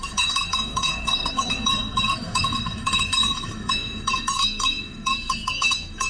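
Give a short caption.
Bells on grazing Valais Blackneck goats ringing and clinking continuously, with rapid, irregular strikes as the animals move their heads to feed.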